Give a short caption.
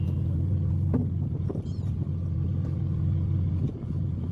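Steady low hum of a fishing boat's diesel engine running, with a few light knocks of tackle being handled at the rail.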